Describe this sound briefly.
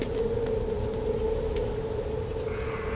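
Outdoor ambience with faint, scattered bird chirps over a steady low hum and a held low note.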